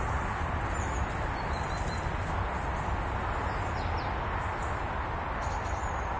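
Steady rushing of a river in flood, running high and fast, with a few faint bird chirps above it.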